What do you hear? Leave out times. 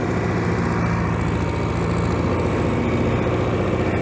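John Deere 3010 tractor engine running loud and steady, heard from close by on the tractor.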